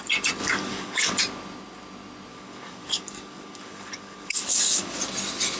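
Silicone pastry brush spreading melted butter over the bottom of a glass baking dish: a series of short, light brushing strokes, with a longer, louder swish near the end.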